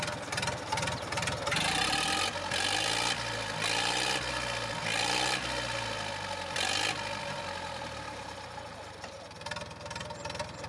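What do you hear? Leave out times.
UTB 650 tractor's diesel engine starting on a cold start.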